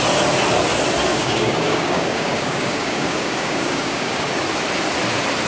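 Steady rushing water of a river rapids raft ride, an even wash of noise with no single event standing out.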